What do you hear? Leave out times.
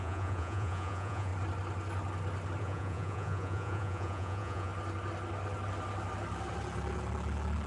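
Torpedo 4506 tractor's diesel engine running with a steady low drone, heard from inside the cab as it drives along.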